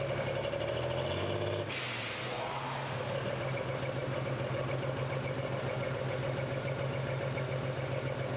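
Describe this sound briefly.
Heavy Super Stock pulling tractor's turbocharged diesel engine running flat out under the load of the sled.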